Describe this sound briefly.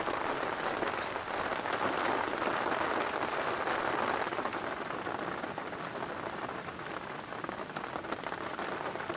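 Heavy rain pouring down steadily in a dense patter of drops.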